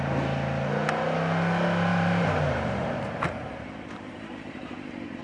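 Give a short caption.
Mercedes-AMG C63's twin-turbo V8 revved through its exhaust for a stationary noise test: two quick blips.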